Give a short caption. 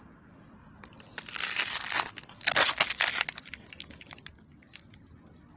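Radishes pulled by hand from garden soil.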